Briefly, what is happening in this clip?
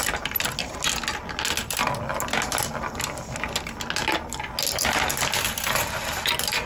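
17 mm glass marbles rolling and dropping through a wooden marble machine's bent-wire tracks and wooden chutes: an irregular run of sharp clicks and clinks, with a longer rattling run now and then.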